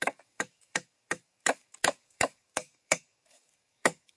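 Machete chopping into a gelam-wood log: sharp, regular strikes about three a second, with a pause of about a second before two more blows near the end.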